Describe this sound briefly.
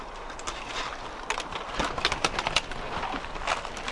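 Footsteps crunching through dry leaf litter, twigs and rubble while dead branches brush and snap, giving a steady run of sharp cracks and rustles.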